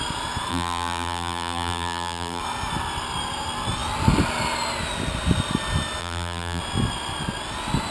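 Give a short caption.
Electric polisher with a foam pad buffing a boat's painted hull.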